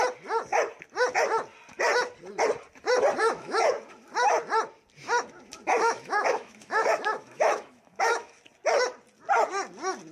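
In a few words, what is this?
dog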